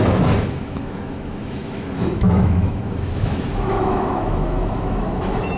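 Otis Gen2 lift: the car doors slide shut, meeting with a sharp thud about two and a half seconds in. The car then sets off with a low steady hum, and a short high beep sounds near the end.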